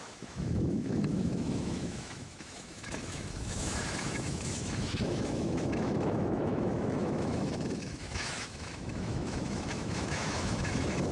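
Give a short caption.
Wind buffeting the microphone of a camera carried by a skier going downhill, mixed with the hiss and scrape of skis on snow.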